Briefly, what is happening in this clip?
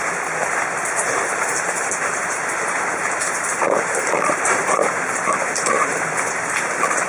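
Samoyed dog eating from a plastic bowl over a steady hiss.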